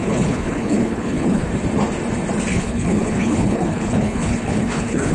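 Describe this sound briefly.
Rajdhani Express passenger coach running along the track: a steady rumble of wheels on rails with a low hum, and a few scattered clicks as the wheels pass over rail joints.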